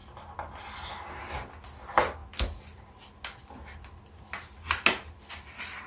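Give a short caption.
Black origami paper being folded and creased by hand: soft, irregular crinkles and crackles as the sheet is handled and pressed flat.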